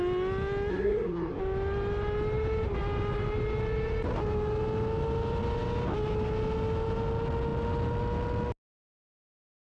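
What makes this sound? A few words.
motorcycle engine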